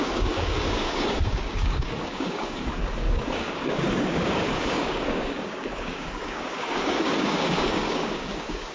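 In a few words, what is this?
sea waves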